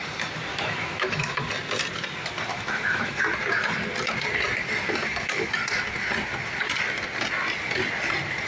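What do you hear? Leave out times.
Heavy rain falling in a steady, dense patter of drops.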